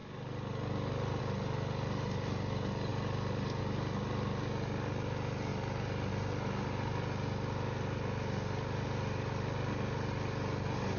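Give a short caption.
Briggs & Stratton E-series engine of a Toro 21-inch recycler push mower running steadily at full speed, just cleared of an oil hydrolock.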